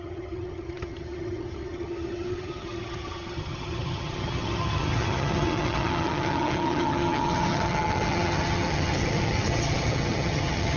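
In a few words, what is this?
electric train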